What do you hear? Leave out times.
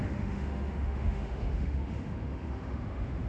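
Shinkansen trains running across a concrete river viaduct: a steady rumbling rush of passing bullet trains.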